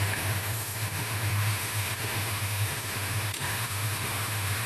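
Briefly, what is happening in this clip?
Chicken and potato chunks frying with a steady sizzle in a pan of spice paste while a metal spoon stirs them, scraping now and then, over a steady low hum.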